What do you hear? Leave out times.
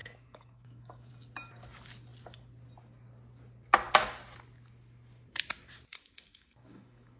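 Kitchen prep clatter: sharp clinks and knocks of a glass bowl, utensils and a metal sheet pan being handled on a counter, coming in scattered quick bunches. A low steady hum runs underneath.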